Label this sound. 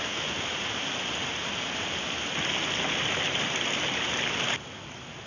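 rushing water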